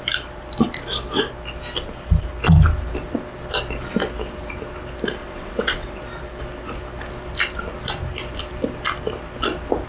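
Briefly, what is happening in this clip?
Chewing a mouthful of balut (boiled fertilized duck egg) with chopped chili peppers: a steady run of soft, wet mouth clicks and smacks, with a few louder low thuds along the way.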